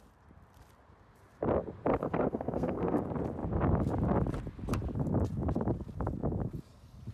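Footsteps crunching on loose gravel, loud and irregular, starting about one and a half seconds in and stopping shortly before the end, followed by a single sharp knock.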